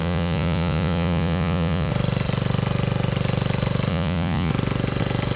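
1960 Snow Bird snowblower's engine running steadily while the machine stands still, a fast, even string of firing pulses that holds one speed throughout.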